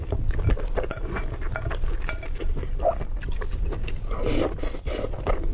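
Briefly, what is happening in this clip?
Close-miked eating: a wooden spoon scraping and stirring rice and curry in a glass bowl, with chewing and many small wet clicks between scoops.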